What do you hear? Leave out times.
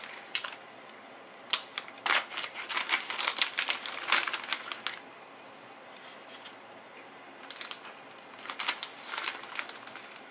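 Plastic zip-top freezer bag crinkling in irregular bursts of sharp crackles as whole sardines are laid inside it by hand.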